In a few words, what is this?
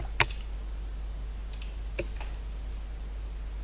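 computer mouse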